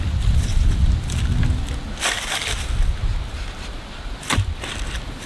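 Manual clamshell post hole digger jabbed into an old post hole lined with broken-up concrete: two sharp strikes about two seconds apart, over a low rumble.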